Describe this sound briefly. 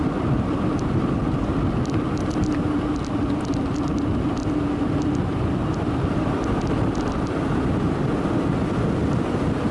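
Steady, loud wind noise on the microphone of a camera riding a Carraro Big 827 mountain bike fast downhill, mixed with the hum of its tyres on a concrete road surface.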